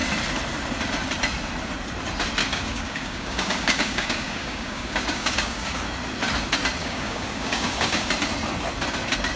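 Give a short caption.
Train rolling past: a steady rumble of wheels on rail, with frequent sharp clicks as the wheels cross rail joints.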